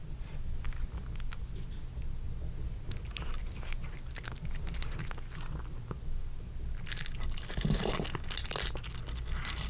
Marble Rock Way, Monroe, GA, USA - Cat Eating Breakfast
After meowing and scratching at the door for 10 minutes, the cat finally gets her owner to wake up and give her her breakfast. She eats it quick, even if she got distracted by a noise out in the hallway for a few seconds, and seems to enjoy every bite. I sat on the floor with her, placing a small mic behind her food dish to record this.
Georgia, United States of America